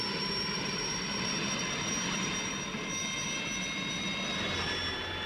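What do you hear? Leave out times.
Turbine helicopter engine spooling up.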